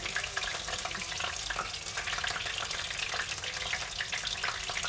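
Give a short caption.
Fish fillets shallow-frying in canola oil in a frying pan: a steady crackling sizzle of hot oil around the fish.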